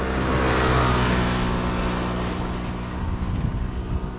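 A motor vehicle engine running with a steady hum and hiss. It is loudest about half a second in, then fades away over the next few seconds as the vehicle moves off.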